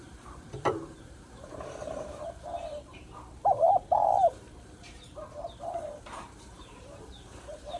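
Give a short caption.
Spotted dove cooing.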